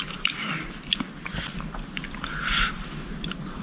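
A person eating hot instant noodles: quiet chewing with a few sharp clicks in the first second or so.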